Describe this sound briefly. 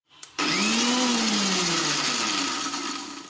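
Electric mixer grinder (mixie) blending egg, oil and lemon into mayonnaise in reverse mode, run in short pulses.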